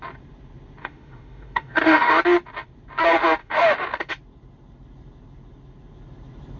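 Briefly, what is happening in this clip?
Muffled, garbled voice coming over a CB radio's speaker in short broken bursts, sent through a worn-out old Cobra hand microphone, over a steady hum of truck and radio background noise.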